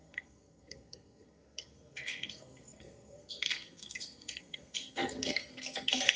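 Mustard and cumin seeds crackling and sizzling in hot oil in a small tadka pan: a few scattered pops at first, then a thick, growing crackle from about one and a half seconds in. This crackle is the sign that the tempering is hot and ready for the chana dal.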